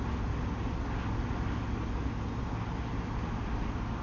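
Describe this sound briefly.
Mercedes-AMG EQE 53 electric sedan driving past.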